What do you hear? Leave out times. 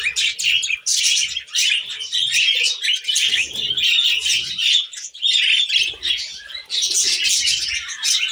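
A pair of budgerigars chattering and warbling: a fast, continuous, high twitter of chirps with short pauses now and then.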